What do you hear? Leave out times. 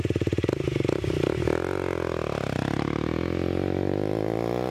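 Aprilia SX 125's single-cylinder four-stroke through a GPR Furore Carbon aftermarket exhaust. With the dB-killer fitted, the bike accelerates in.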